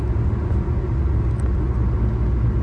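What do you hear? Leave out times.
Steady low rumble of road and engine noise heard inside the cabin of a car cruising on a highway.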